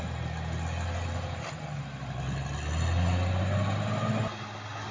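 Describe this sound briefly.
Caterpillar D6R XL bulldozer's diesel engine working under load as the dozer pushes soil. Its pitch sags and climbs.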